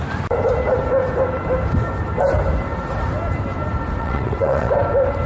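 An animal calling three times, about two seconds apart, each call a short wavering cry.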